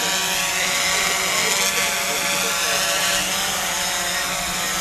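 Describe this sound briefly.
A steady mechanical drone of a running engine or motor.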